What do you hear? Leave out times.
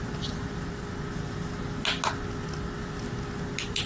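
Four pairs of sharp small clicks.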